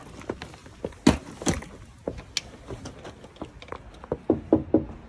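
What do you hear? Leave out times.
Irregular footsteps and knocks as a person carrying a backpack walks up outdoor steps.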